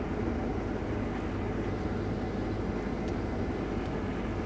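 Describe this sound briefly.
Combine harvester running steadily: a constant machine drone with a steady low hum, unchanged throughout.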